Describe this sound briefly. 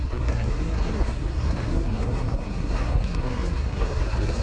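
Downhill mountain bike descending a rough trail: wind rushing over the camera microphone, with constant rattling and knocking from the bike over bumps.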